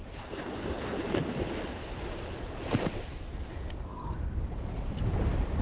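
Small surf waves washing onto a sandy beach, with strong wind rumbling on the microphone. There is one short bump about three seconds in.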